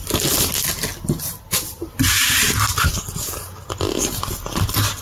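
Kraft-paper packaging and plastic-backed craft flex-foil sheets rustling and sliding as they are handled, in a few short spells, with a couple of light clicks.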